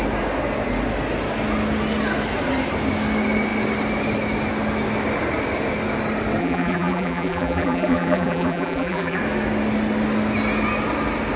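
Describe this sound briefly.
Steady background hubbub of a busy shopping-mall hall: indistinct crowd chatter over a constant din, with a steady low hum.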